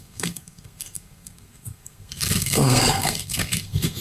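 Paper and plastic packaging rustling and crinkling as items are lifted out of a cardboard box: a few faint ticks at first, then from about halfway a stretch of rustling with small clicks.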